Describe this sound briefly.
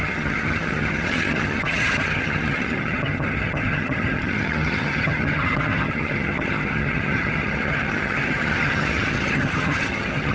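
Steady rushing of breaking ocean surf mixed with wind on the microphone.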